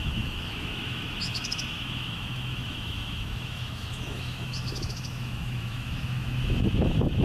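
Steady high-pitched trilling chorus of small calling animals around the pond, with two short rapid clicking calls about a second in and again about four and a half seconds in. A few louder knocks near the end.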